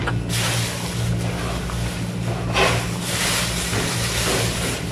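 Steady kitchen stove noise around a pot of thick chicken caldereta sauce simmering on the burner: an even hiss with a low hum underneath, and a brief louder rush about three seconds in.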